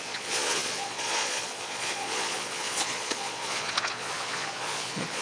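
Outdoor ambience: a steady hiss with a few sharp clicks and soft rustles scattered through it.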